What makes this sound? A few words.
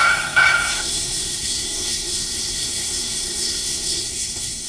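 crossing bell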